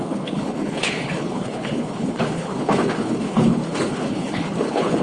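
Scattered light clicks and taps of students pressing calculator keys, sparse and irregular.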